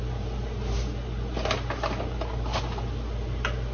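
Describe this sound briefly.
Granulated sugar emptied from a plastic measuring cup into a plastic mixing bowl.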